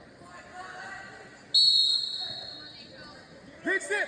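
A sharp whistle blast a little under two seconds in: one high, steady tone, the loudest sound here, that stops after about half a second and fades out in the reverberant gym hall.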